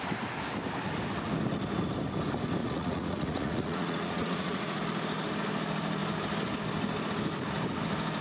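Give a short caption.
A sailboat's inboard engine running steadily under wind and water noise.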